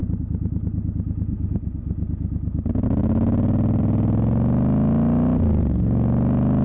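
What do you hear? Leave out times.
Triumph Scrambler 1200 XC's parallel-twin engine heard from the rider's seat.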